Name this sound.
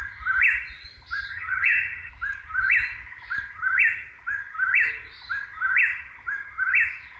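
whip-poor-will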